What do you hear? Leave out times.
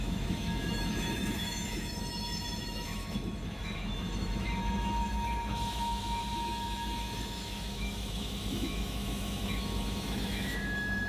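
Grand Trunk Western GP38-2 diesel locomotives rolling slowly past at close range, engines rumbling, with wheel flanges squealing on the curved track.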